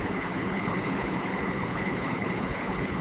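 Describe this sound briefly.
Steady whirring of a fan motor, with a low hum and a faint high whine that stay constant throughout, and a few faint ticks scattered over it.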